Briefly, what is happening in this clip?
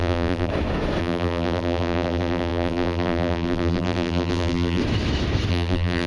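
Freight cars of a long mixed freight train, mostly covered hoppers, rolling steadily past close by: a loud, even rumble and clatter of steel wheels on the rails.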